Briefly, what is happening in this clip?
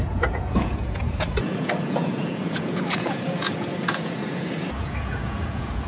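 Light metallic clicks and ticks of a hex key seating in and turning the bolts of a motorcycle side-case mounting bracket, scattered irregularly, over a low background rumble.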